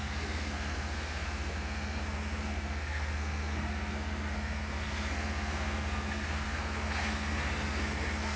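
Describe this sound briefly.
Fire engine running with a steady low drone over the broad rushing noise of cars burning.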